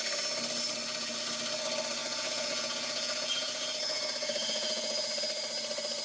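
Bandsaw running steadily while its blade cuts lengthwise into the end of a round wooden handle.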